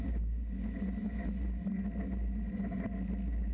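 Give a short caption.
Off-road vehicle driving on a sandy dirt track, engine running steadily under a constant low rumble.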